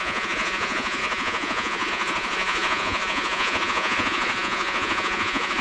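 Sonalika 745 tractor's diesel engine running with a steady, fast, even beat.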